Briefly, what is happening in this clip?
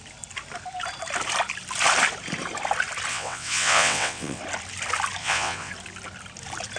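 Water poured from a plastic cup over a small dog standing in a soapy plastic kiddie pool, trickling and splashing back into the pool in several separate pours.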